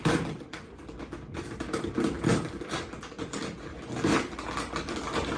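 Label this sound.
wrapping paper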